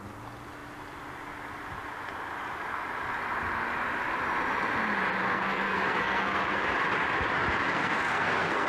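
Bentley Continental GT with a 6-litre W12 twin-turbo engine approaching and driving past at road speed: engine and tyre noise growing steadily louder, loudest about seven and a half seconds in, then easing off slightly.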